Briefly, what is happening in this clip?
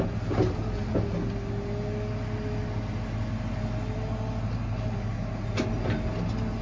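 A JCB 4CX backhoe loader's diesel engine running steadily, heard from inside the cab, with a wavering hydraulic whine that rises and fades as the backhoe arm works. Scattered clunks and knocks come from the bucket digging into soil and stone.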